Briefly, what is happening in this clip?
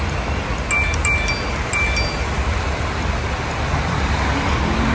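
A moving car's steady low rumble, with a dull noise haze and no distinct events.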